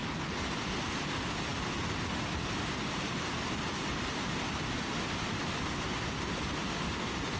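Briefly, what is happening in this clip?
Steady rush of water pouring over a concrete dam spillway.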